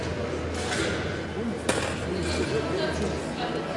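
Indistinct talking echoing in a large sports hall, with one sharp click about two seconds in.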